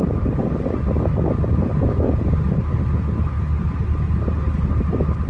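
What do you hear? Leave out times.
Steady low rumble of a vessel's running machinery, with a constant hum and a faint steady higher tone, and some wind buffeting on the microphone.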